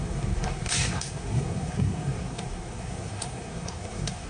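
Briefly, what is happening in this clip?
Handling noise as adhesive tape is threaded into a ZCUT-10 rotary tape dispenser.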